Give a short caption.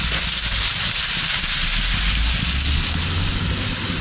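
Shredded carrots frying in a pan, a steady sizzle.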